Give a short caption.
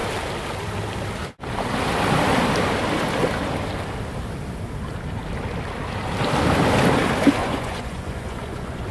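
Ocean surf.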